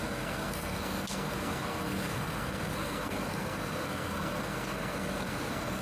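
Steady hiss with a low hum from a running fan-type machine, with two light sharp clicks, one about a second in and one near the end.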